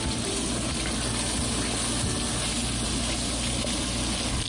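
Pointed gourd pieces frying in spiced curry paste in a pot, a steady sizzling hiss as a wooden spoon stirs them.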